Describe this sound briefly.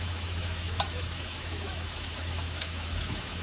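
Beef rolls wrapped around enoki mushrooms sizzling steadily on a tabletop grill plate, with a few light clicks scattered through.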